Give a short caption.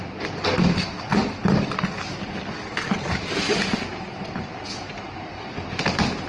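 Handling noise from a taped cardboard parcel being cut open and turned over on a wooden table: several sharp knocks and clicks.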